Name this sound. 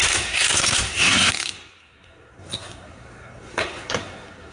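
impact driver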